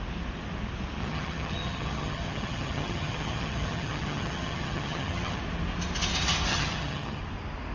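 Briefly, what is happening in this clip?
Steady low rumble and hiss of background road traffic.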